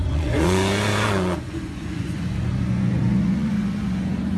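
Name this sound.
car engine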